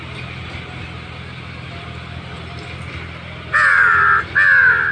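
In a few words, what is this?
crow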